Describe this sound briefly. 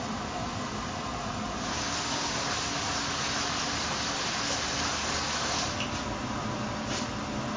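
Food-stall kitchen noise: a low steady hum.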